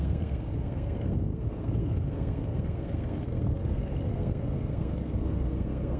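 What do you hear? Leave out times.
Small motorcycle taxi running steadily along a rough dirt road, its engine noise mixed with a dense rush of road and wind noise.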